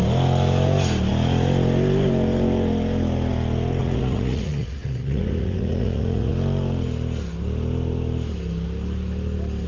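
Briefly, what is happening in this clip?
Polaris RZR side-by-side engine revving up and down over and over.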